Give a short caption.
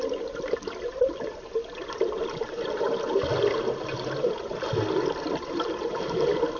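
Scuba exhaust bubbles gurgling and rushing underwater, heard muffled through the camera's waterproof housing.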